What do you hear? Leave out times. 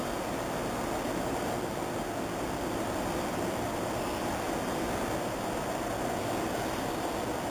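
A large M&R multi-colour screen printing press running in production: a loud, steady mechanical whir and rush of air with no distinct strokes.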